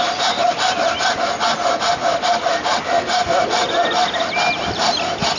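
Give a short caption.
Handsaw cutting through a wooden post.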